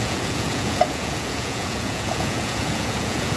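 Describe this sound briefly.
Heavy rain falling with a steady hiss.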